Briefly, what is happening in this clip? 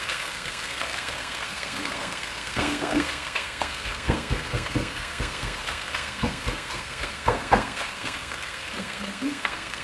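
Tuna and onion filling sizzling in a nonstick frying pan over a gas flame while a silicone spatula stirs it, scraping the pan and knocking against it now and then.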